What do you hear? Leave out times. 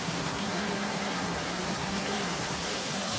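Heavy tractor-trailer's diesel engine running at low speed, its engine note slowly rising and falling, over the hiss of tyres on a wet road.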